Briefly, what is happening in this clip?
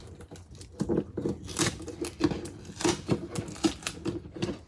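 Large cardboard shipping box being handled and opened by hand: scattered rustling, tearing and crinkling of cardboard and packing tape.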